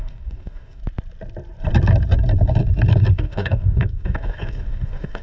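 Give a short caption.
Underwater sound heard through a swimmer's camera: water rushing and gurgling, broken by many short clicks and knocks.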